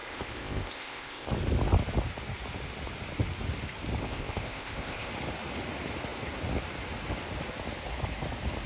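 Heavy rain falling steadily on ground and grass, a continuous hiss, with a brief low rumble about one and a half seconds in.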